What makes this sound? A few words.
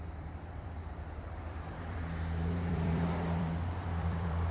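vehicle engine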